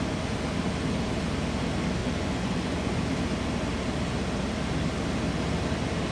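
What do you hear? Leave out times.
Fire apparatus engines running in a steady, unbroken drone, with a faint high whine over it.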